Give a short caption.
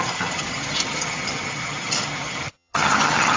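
Korean spicy chicken stew boiling in a pot, with a steady bubbling hiss and scattered pops.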